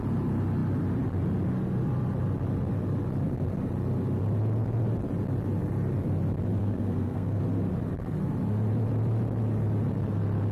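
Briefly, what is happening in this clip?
Outboard motor of a passenger speedboat running steadily at high speed with a loud, even drone, over the rush of the churned wake.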